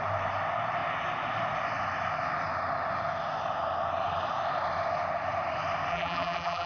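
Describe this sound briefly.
Jakadofsky Pro 6000 model gas turbine and rotors of a scale RC Bell AH-1W Super Cobra helicopter in flight: a loud, steady turbine rush with a low hum beneath it.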